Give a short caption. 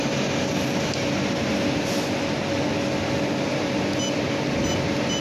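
Quest card terminal's PIN pad on a ticket machine giving short, single-pitch beeps as the PIN keys are pressed: one beep early.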